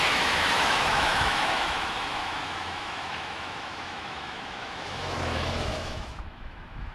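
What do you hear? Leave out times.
A large pack of road racing bicycles sweeping past.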